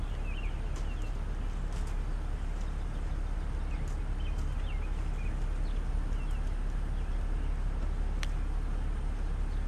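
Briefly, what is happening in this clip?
Century 1150R rotator wrecker's diesel engine running steadily as the boom lifts a wrecked SUV out of a culvert.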